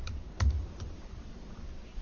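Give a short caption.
Irregular keystrokes on a computer keyboard, a handful of separate taps with pauses between, as keys are pressed again and again on a keyboard whose batteries have gone flat.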